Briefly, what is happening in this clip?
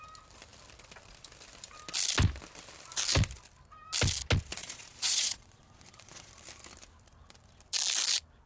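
Porcelain teacups knocking and clacking against each other in a string of about a dozen sharp, irregularly spaced hits.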